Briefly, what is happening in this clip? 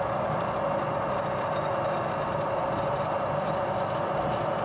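Edgwick metal lathe running steadily under power feed on a screw-cutting pass, with its gear train giving a constant whine as the tool cuts an Acme thread into a steel lead screw.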